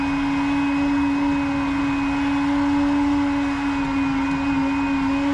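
Electric countertop blender running at full speed, blending fruit juice, with a loud steady hum at one pitch. Near the end the pitch drops as the motor begins to slow.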